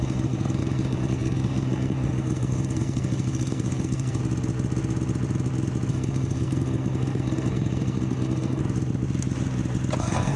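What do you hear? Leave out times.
Snowmobile engine idling steadily.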